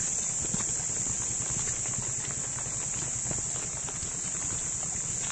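Steady high-pitched drone of insects, unbroken throughout, over a low rumble with scattered faint ticks.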